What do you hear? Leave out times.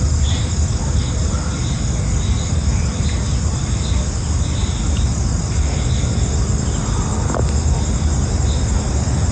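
Evening chorus of crickets and other insects.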